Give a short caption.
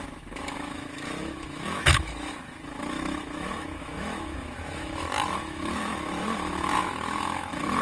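Dirt bike engine running on a rough trail, its revs rising and falling as the throttle is worked, heard close from the bike itself.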